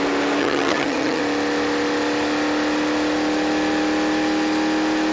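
Indy Lights single-seater race car's engine heard from the cockpit, held at about half throttle. A steady, loud note steps up slightly about a second in, then climbs slowly as the car gathers speed, with rushing wind beneath it.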